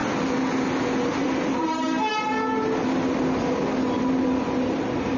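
Goods train passing close by: an electric locomotive followed by high-sided open box wagons, with a steady hum and the rolling rumble of wheels on rail. A brief pitched horn note sounds about one and a half seconds in.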